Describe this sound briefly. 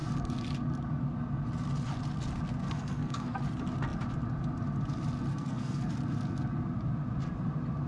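A steady machine hum with several held tones throughout. Over it, parchment-paper packets crinkle as they are lifted and set on a metal grill grate, in two stretches mid-way.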